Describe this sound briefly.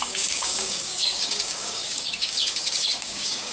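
Turkey poults peeping in many short, high notes.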